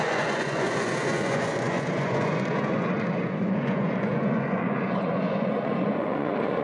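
F-16 fighter jet's engine noise overhead: a loud, steady rushing roar. Its high hiss thins from about halfway through, leaving a low rumble.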